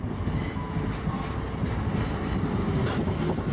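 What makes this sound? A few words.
train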